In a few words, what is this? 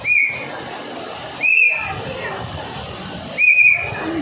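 whistle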